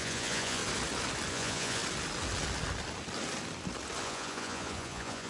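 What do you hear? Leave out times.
Steady rain falling on a tent, with wind.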